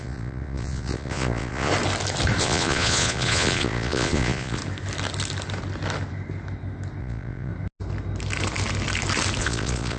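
Clear plastic wrapping crinkling as a survey prism is handled, in two spells broken by a brief gap, the first the longer. A steady low hum runs underneath.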